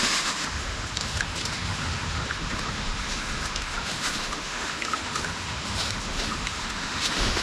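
Shallow stream trickling steadily over stones and concrete stepping blocks.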